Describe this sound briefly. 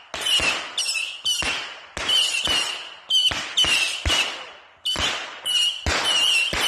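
Fireworks going off.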